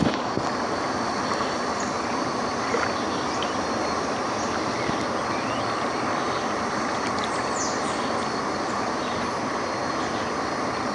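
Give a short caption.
Steady riverside ambience: a constant rushing of flowing water with insects singing in several steady high-pitched tones over it, and a couple of light knocks.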